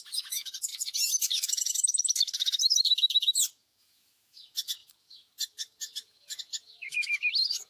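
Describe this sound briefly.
Caged male hooded siskin (cabecita negra) and a mulo, a canary hybrid, singing against each other in long runs of fast, high twittering.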